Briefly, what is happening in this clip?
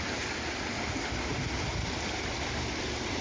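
Shallow rocky mountain stream running over and between boulders, a steady rushing with a low rumble of wind on the microphone.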